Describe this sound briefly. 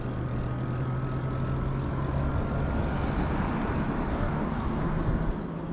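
Lyric Graffiti e-bike's electric motor whining under way, its pitch slowly rising and falling with speed, over a steady hum and rush of tyre and wind noise.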